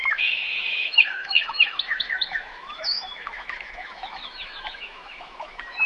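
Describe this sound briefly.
Birds chirping and calling in the background: a mix of short whistles, chirps and quick trills.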